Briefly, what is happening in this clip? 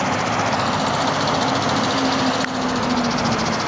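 A steady motor-like hum over a rushing hiss.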